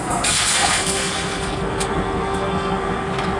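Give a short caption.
Dump trailer's hydraulic pump whining steadily as the bed is raised to tip a load of scrap.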